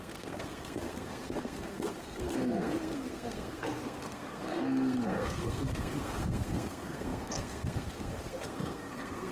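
A voice making two drawn-out sounds, about two and a half and four and a half seconds in, the second one falling in pitch and louder.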